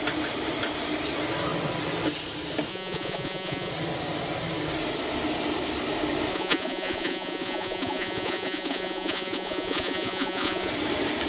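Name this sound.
frying food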